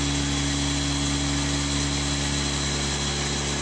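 Electric motor of a battery-powered cotton candy machine running steadily, spinning the floss head with an even hum made of several fixed tones. The motor runs straight off a car battery with no dimmer, so it turns at one fixed speed.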